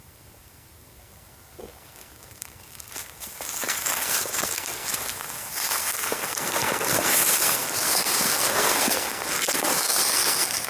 Chiusdino Provinz Siena, Italien - immersed in silence / presqueRien pour La
soundscape composition for a dear friend. 2012.04.04, sounddevice 722, 2 x km 184 / AB.